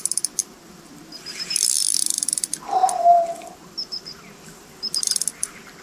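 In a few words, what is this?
fishing reel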